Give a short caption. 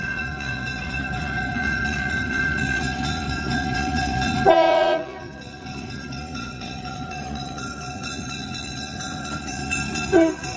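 Diesel locomotive sounding its horn at a grade crossing.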